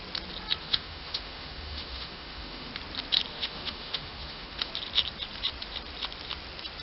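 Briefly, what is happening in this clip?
European hedgehog eating at the ground: an irregular run of small crisp clicks and crunches from its chewing and snuffling, over a steady low hum.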